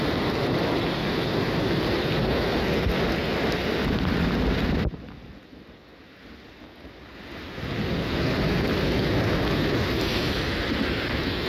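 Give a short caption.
Heavy rain pouring onto a flooded road, with wind rumbling on the microphone.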